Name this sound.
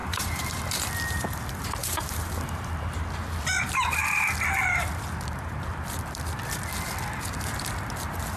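rooster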